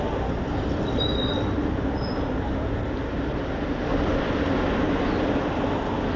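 Riding noise from a Super Soco CUx electric scooter moving at about 20 km/h: a steady rushing rumble of wind and tyres on the road.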